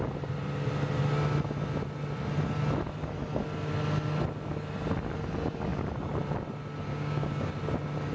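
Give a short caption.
Snowmobile engine running at a steady cruising speed, heard from the rider's seat.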